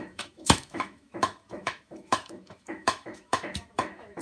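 Meat cleaver chopping through a cooked chicken, bones and all, on a round wooden chopping block: a string of sharp chops, about two a second.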